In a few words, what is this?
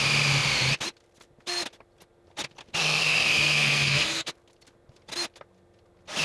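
drill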